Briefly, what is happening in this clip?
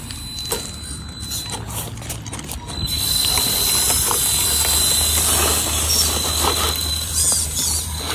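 Radio-controlled rock crawler's electric motor and geared drivetrain whining as it crawls over rocks. A thin high whine comes and goes, with scattered clicks of tyres and parts on stone over a steady low rumble.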